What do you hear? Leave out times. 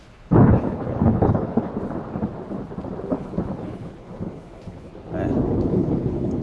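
Thunder.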